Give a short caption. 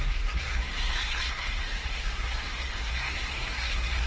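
Fast-flowing sea water rushing and gurgling around a sea kayak, with a few light paddle splashes and a low steady rumble underneath.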